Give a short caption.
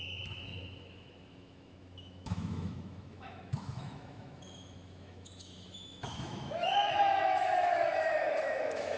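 Volleyball being played in a large, echoing hall: the ball is struck again and again with sharp slaps and thuds.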